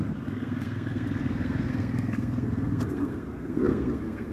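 Motocross motorcycle engines running at the track, a steady drone with a loud surge right at the start and two shorter ones a little after the middle.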